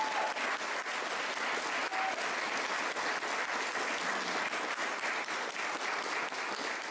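Audience applauding, a dense steady clapping that holds throughout and begins to die away at the very end.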